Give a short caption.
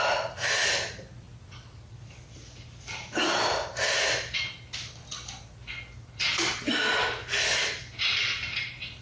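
A woman breathing hard through a heavy barbell bench press.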